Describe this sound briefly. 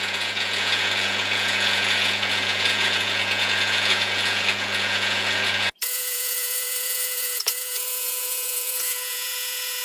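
Bench mill-drill running and drilling into the workpiece clamped in its vise.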